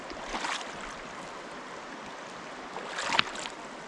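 Shallow river water running steadily, with two sloshing splashes of feet wading through it, about half a second in and again a little past three seconds.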